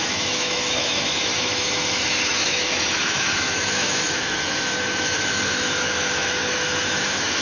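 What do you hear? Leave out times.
Glass V-groove grinding machine running steadily, its wheel grinding a groove into a sheet of glass pushed across it by hand: a constant hum under a grinding hiss.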